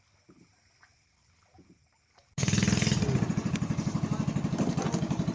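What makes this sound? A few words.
boat engine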